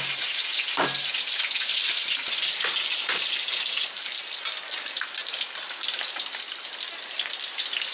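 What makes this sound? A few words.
frying fish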